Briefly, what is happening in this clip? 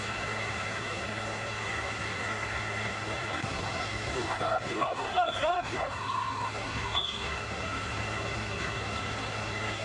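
Fire truck engine running steadily, a low hum under a high steady whine.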